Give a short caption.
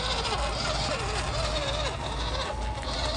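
Electric motor and gears of a radio-controlled scale van whining, the pitch wavering up and down with the throttle.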